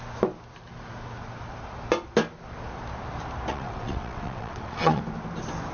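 A glass pane being set down over a metal tray: a few light knocks and clinks, the sharpest a pair of quick clicks about one and a half seconds in and a duller knock near the end.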